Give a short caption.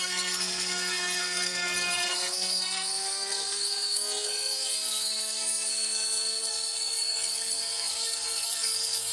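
SCR5040 CNC router spindle running at high speed with an engraving bit cutting acrylic sheet: a steady whine with a hiss of cutting.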